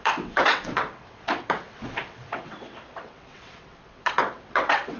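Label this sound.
table tennis ball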